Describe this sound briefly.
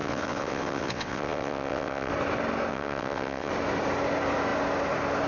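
Diesel engines of heavy construction equipment, a crawler crane among them, running steadily with a low drone.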